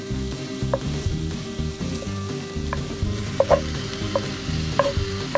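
Minced beef frying with onions and garlic in a cast-iron Dutch oven over a wood fire, sizzling as a wooden spatula stirs and breaks it up. The spatula scrapes and knocks against the pot several times, most often in the second half.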